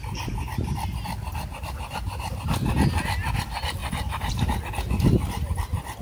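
Belgian Malinois panting in a rasping rhythm through a leather agitation muzzle, over a steady low rumble.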